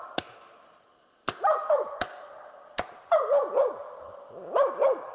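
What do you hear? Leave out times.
Laika hunting dog barking repeatedly in short, falling barks, some in quick pairs, at a marten treed in a birch.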